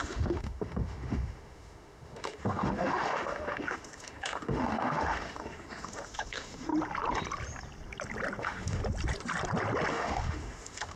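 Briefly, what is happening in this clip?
Kayak paddling.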